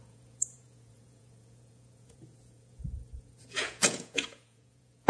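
Light clicks and handling noise of small metal lighter parts, a vintage Ronson gas lighter's gear and spring assembly being fitted back together by hand. A single click comes early, a quick cluster of clicks about four seconds in, and a louder bump about five seconds in.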